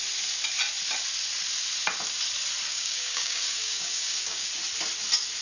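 Chicken and vegetables sizzling in a very hot wok as they are stir-fried. A metal wok spatula scrapes and clacks against the wok several times, sharpest about half a second in, midway and near the end.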